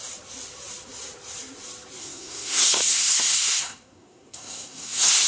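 Stovetop pressure cooker venting steam through its weighted whistle valve: a soft hiss pulsing about three times a second, then two loud hissing whistle blasts about a second each, the first a little past halfway and the second near the end. The whistles mark pressure reached as the chicken cooks under pressure.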